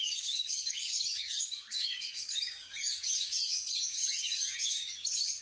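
A colony of cockatiels chirping and calling all at once: a dense, unbroken chatter of many short overlapping calls that glide up and down.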